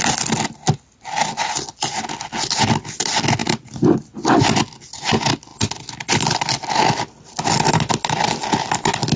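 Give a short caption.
A plastic spoon scooping and stirring granular citric acid crystals in a small white cup: a crunchy, gritty scraping in many short, irregular strokes, with a few brief pauses.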